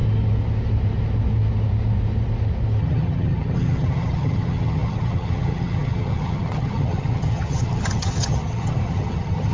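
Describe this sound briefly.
Steady low rumble of the Sunrise Izumo sleeper train running, heard inside a compartment, with a faint steady hum above it.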